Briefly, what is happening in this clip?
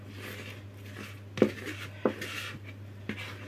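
Spatula scraping thick chocolate cake batter out of a plastic mixing bowl into a paper-lined cake tin. About seven short knocks as the utensil and bowl tap against each other and the tin.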